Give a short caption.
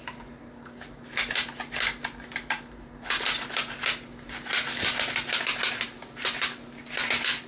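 Bell pepper being sliced on a handheld Tupperware mandoline.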